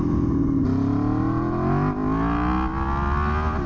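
Aprilia Tuono V4 1100 Factory's V4 engine, through an SC Project CR-T exhaust, pulling hard under full acceleration: the revs climb steadily from about a second in, then dip briefly near the end. This is a power-wheelie attempt with wheelie control on level 2, which the rider says kept cutting the power.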